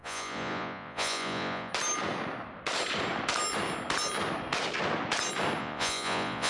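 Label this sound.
rifle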